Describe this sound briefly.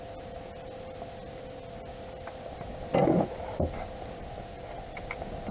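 A faint steady two-tone hum.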